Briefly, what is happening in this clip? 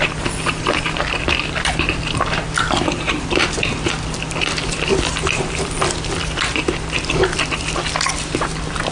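Close-miked chewing and crunching of roast pork knuckle with crisp crackling skin, full of small wet and crackly clicks. Later a knife and gloved hands cut and tear the meat from the bone.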